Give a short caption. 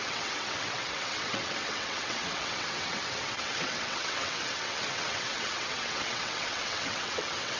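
Light knocks and taps of a window air conditioner's fan motor being handled into its sheet-metal bracket.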